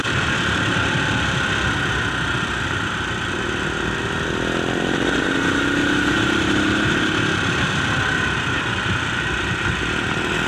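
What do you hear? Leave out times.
Dirt bike engine running on the road, its pitch rising and falling as the rider works the throttle and shifts gears.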